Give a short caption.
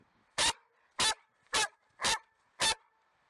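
A dog barking in play at a large stick it is pouncing on.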